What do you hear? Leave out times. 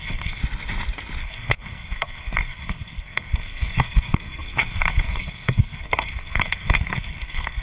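Cube LTD Pro mountain bike ridden fast over rough dirt and gravel trail: steady tyre rumble and wind noise, with frequent sharp clicks and rattles of the bike over bumps.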